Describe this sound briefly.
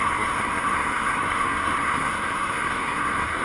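Paramotor engine running steadily in flight.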